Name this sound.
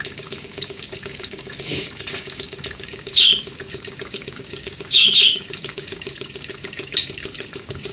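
sink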